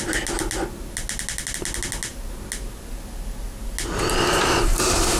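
Quick clicking of the small adjustment buttons on an Aspire Rhea X vape mod under a thumb: two fast runs of clicks, about ten a second, then two single clicks. Near the end comes a soft rushing hiss.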